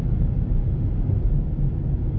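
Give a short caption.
Steady low rumble of a car driving, heard from inside the cabin.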